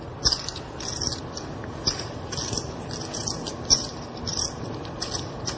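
Clay poker chips clicking together as a player handles and riffles a stack, in short irregular bursts about once or twice a second, with a few sharper clacks.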